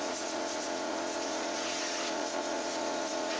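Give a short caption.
Compressed-air blow gun hissing loudly and almost without pause as it blasts dust out of an open desktop PC case, surging and easing as the nozzle is moved, over a steady hum.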